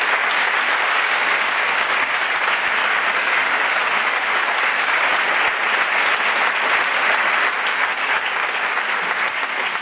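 Audience applauding: a long, steady ovation of many hands clapping together, easing off slightly near the end.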